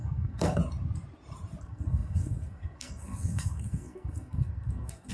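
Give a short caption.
Scissors cutting the packing tape on a cardboard parcel.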